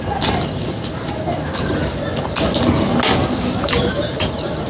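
Close-miked eating of pork curry and rice: wet chewing with a handful of sharp mouth smacks and clicks, mostly in the second half, along with soft squishing as fingers work through the curry-soaked rice.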